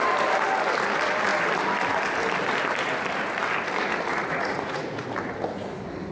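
Audience applauding, the clapping thinning out and fading over the last couple of seconds.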